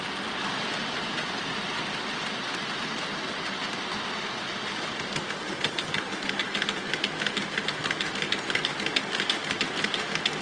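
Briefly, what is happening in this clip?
OO-gauge model trains running on the layout: a steady whir of motors and wheels on the track.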